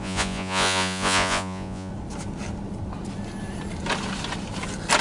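Paper fast-food bag and wrappers rustling and crinkling in short bursts as food is unpacked, over a steady low hum.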